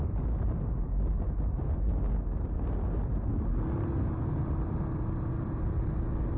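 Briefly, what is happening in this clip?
1993 Suzuki DR650's single-cylinder four-stroke engine running as the motorcycle rides along.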